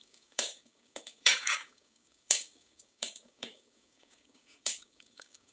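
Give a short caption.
Scattered clicks and knocks of a metal serving utensil against a cooking pot and a glazed clay cazuela as cooked chicken pieces are lifted out of the broth.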